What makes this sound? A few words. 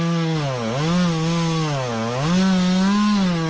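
chainsaw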